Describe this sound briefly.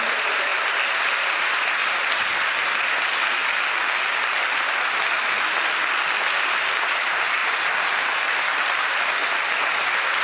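Audience applauding, long and steady.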